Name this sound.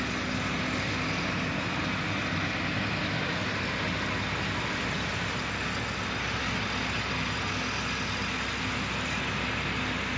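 engine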